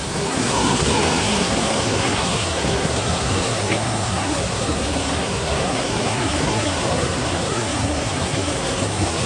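Steady rush of a waterfall and its rocky stream in heavy monsoon flow: a dense, even hiss that swells slightly about half a second in.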